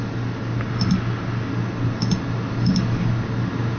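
A few faint computer mouse clicks, roughly one a second, against near silence.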